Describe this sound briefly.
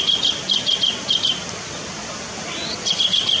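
Collared kingfisher calling.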